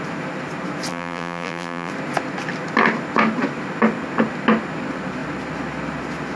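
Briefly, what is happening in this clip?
Tarot cards being shuffled by hand.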